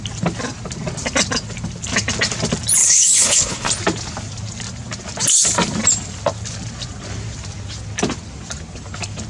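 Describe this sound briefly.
Macaques scuffling over food at close range: scattered clicks and crackles over a steady low hum.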